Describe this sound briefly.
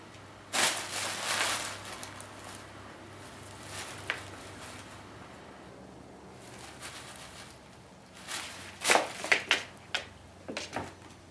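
Tissue paper rustling and crinkling as a Siberian cat tussles in it. There are three loud spells.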